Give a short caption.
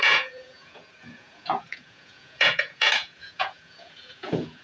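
A kitchen knife knocking on a hard countertop, about seven sharp, irregular knocks, as a frozen slab of chicken in a plastic bag is cut and broken into pieces.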